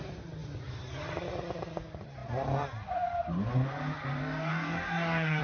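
Mk2 Ford Escort rally car's engine revving hard while its rear tyres spin and squeal in a smoky slide. The engine note climbs sharply about three and a half seconds in, holds high, and drops right at the end.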